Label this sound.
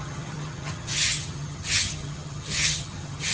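swishing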